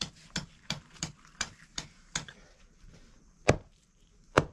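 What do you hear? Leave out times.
Chicken being chopped into pieces with a heavy knife on a wooden block.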